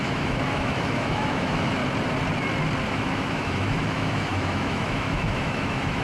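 Steady, even hum of a motor vehicle engine idling, with outdoor background noise.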